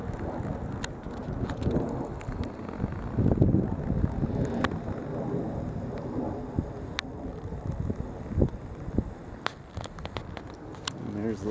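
Uneven low rumble of outdoor background noise, swelling briefly about three and a half seconds in, with a few sharp clicks scattered through it.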